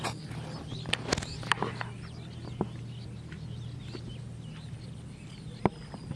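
Birds chirping over a steady low hum, with a quick cluster of sharp clicks a second or two in and another single click near the end.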